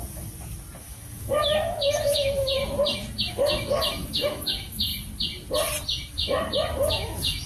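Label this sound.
bird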